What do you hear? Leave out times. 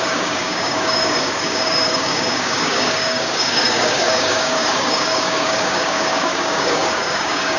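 Kmart 2000 W canister vacuum cleaner running steadily, its floor head pushed over a shaggy rug: a loud, even rush of air with a mid-pitched hum that fades in and out and a faint high whine.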